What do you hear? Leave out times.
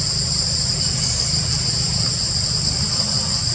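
Steady high-pitched insect chorus, a continuous drone on two high pitches, with a low steady rumble underneath.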